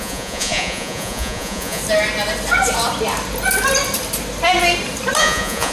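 Indistinct voices talking in short phrases, with no clear words.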